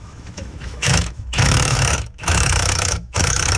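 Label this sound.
power tool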